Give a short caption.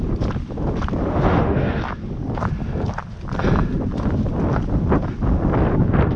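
Gusting wind buffeting the camera microphone in a heavy rumble that rises and falls, with footsteps on the dry leaf litter of a dirt trail.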